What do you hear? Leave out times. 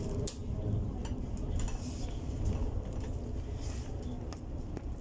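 Inside a moving Mercedes-Benz Citaro G C2 articulated bus: a steady low rumble of the running bus, with scattered light clicks and rattles.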